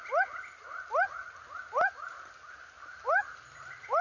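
Rough-sided frog calling: a short rising 'what' note repeated about once a second, with fainter calls in between, over a steady high drone in the background.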